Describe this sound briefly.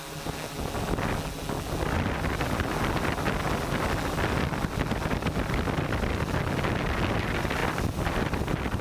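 Wind buffeting a microphone on a moving camera: loud, rough and gusty.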